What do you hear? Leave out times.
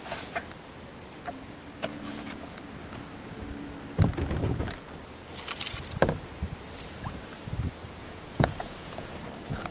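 Scattered knocks and scrapes of a kayak and paddle working along a fallen log and through brush.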